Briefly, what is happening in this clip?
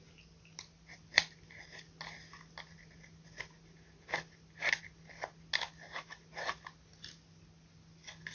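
Pressed highlighter powder being scraped and crumbled out of its plastic pan with a thin stick: irregular dry crunching and scratching, with crumbs falling.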